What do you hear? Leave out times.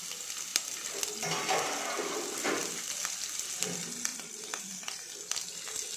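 Chopped green chillies, onion and curry leaves sizzling in hot oil in a nonstick frying pan. Later a slotted metal spatula stirs them, clicking and scraping against the pan.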